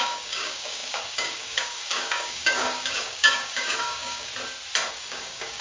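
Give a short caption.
A steel spoon stirs grated carrot, cabbage and cauliflower frying in oil in a kadai, over a faint sizzle.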